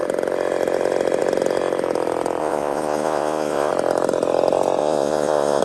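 Zenoah RedMax G2500-clone top-handle two-stroke chainsaw idling steadily and evenly. It is a clean, stable idle that shows the saw's long-standing idle problem has been fixed after several modifications.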